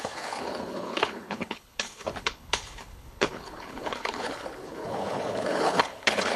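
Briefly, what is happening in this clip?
Skateboard wheels rolling on concrete, broken by several sharp clacks of the board hitting the ground.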